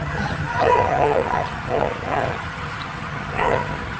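German Shepherd dog giving short, high, arched whining yips, several in quick succession about half a second in and a single one near the end.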